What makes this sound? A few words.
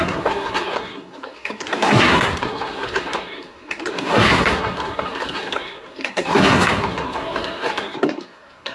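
lawn mower engine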